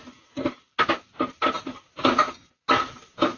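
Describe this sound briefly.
Steel spoon stirring onions and green chillies in an aluminium pressure cooker, scraping and knocking against the pot in about ten short, irregular strokes, each with the same ringing metallic note.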